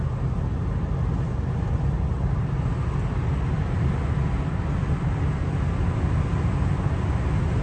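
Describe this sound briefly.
Steady cabin noise of a 2001 Nissan Maxima GLE cruising at freeway speed: tyre and road roar with wind noise on a windy day, a constant low rumble throughout.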